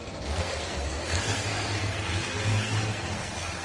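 Steady low rumble with a soft hiss: background noise with no distinct event.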